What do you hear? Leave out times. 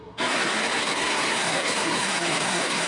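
A few light tool clicks.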